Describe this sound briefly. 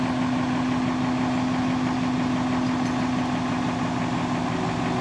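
Heavy diesel truck engines running steadily.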